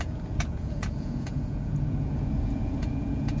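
Chevy 3500 pickup truck heard from inside the cab while driving in four-wheel drive on a snowy road: a steady low engine and road rumble. A few light clicks come in the first second and a half, with a couple more near the end.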